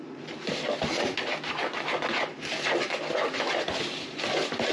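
Brownie batter being stirred by hand in a mixing bowl, the utensil scraping and knocking against the bowl in quick, irregular strokes that start after a short lull.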